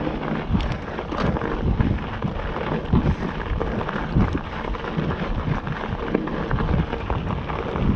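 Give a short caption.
Hardtail mountain bike riding over rocky trail and loose gravel: a steady rattle of rapid clicks and knocks from the bike's frame and parts, with tyres crunching over the stones.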